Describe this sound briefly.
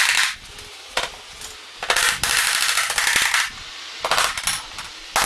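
Power tool fastening wooden furring strips to a concrete garage wall in a dozen or so short, loud bursts spread unevenly.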